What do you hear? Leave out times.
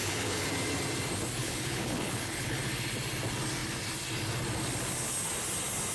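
Fire Scout unmanned helicopter running on deck with its rotors turning: a steady turboshaft engine and rotor noise with a thin high-pitched whine over it.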